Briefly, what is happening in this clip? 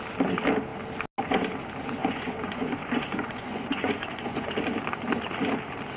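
Sewer inspection camera's push cable being pulled back and fed by hand.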